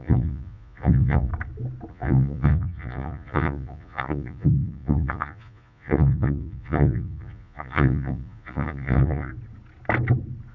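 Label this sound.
paddleboard water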